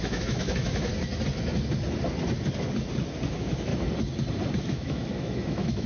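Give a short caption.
Narrow-gauge steam locomotive Welsh Pony approaching with its train, growing steadily louder.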